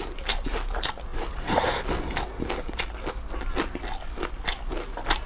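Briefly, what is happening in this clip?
Close-miked biting and chewing of a crunchy breadcrumb-coated fried pastry. Crisp crunches repeat.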